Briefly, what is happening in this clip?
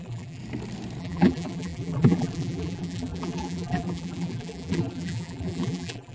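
Hard plastic wheels of a Little Tikes Cozy Coupe ride-on toy car rolling over a concrete sidewalk: a steady rumble with several sharp knocks along the way.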